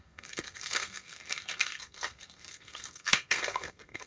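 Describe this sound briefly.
A Panini FIFA 365 Adrenalyn XL trading-card booster pack being torn open.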